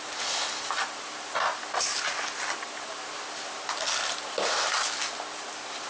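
Sheets in a ring binder, plastic sleeves and paper, rustling and crinkling as they are handled, in short irregular bursts with a few light clicks.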